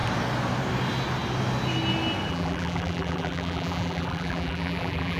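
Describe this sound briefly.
Road traffic on a rain-soaked road: tyres hissing on wet asphalt.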